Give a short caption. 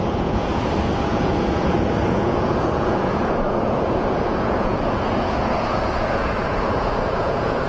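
Airplane engines running.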